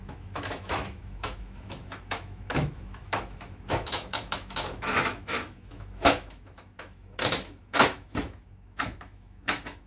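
Irregular clicks and knocks of the plastic air filters and hinged front panel of a Videocon split-type AC indoor unit being fitted back and snapped shut by hand, the loudest about five and a half and seven and a half seconds in.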